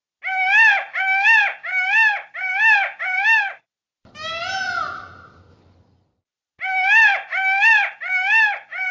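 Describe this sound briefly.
Peacocks calling: four bouts of five or six short, arching calls in quick succession. Two longer, falling calls come in between the bouts.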